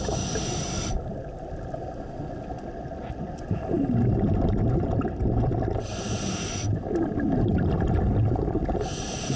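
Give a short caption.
Scuba regulator breathing heard underwater.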